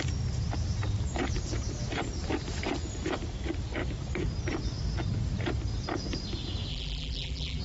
Chickens making little noises while eating.
Internal mics of the Zoom H2